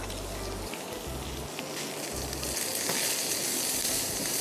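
A tempering of sliced onions, garlic, curry leaves and whole red chillies sizzling in hot oil in a wok as it is stirred with a spatula. The sizzle grows louder a little past halfway.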